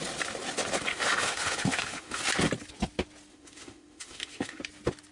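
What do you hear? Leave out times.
Hands unpacking a jump starter kit from a foam-lined cardboard box: rustling of a fabric drawstring pouch and cables in bursts, with scattered clicks and knocks of small plastic connectors and fittings. A faint steady hum sits underneath.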